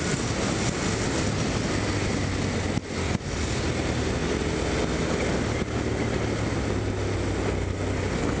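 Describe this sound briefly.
Honda NC750X's parallel-twin engine running on the move, its pitch climbing as it accelerates and dropping back at gear changes, over a steady rush of wind and road noise.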